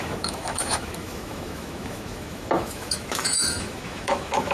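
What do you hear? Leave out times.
Scattered, irregular light metallic clicks and clinks, a few with a brief ring, as a drill bit and small hand tools are handled and fitted at a drill chuck. The machine itself is not running.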